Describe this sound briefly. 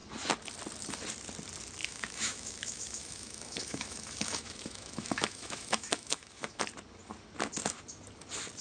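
Irregular scratchy crackles and clicks as a Miniature Pinscher paws at a cicada on a carpet.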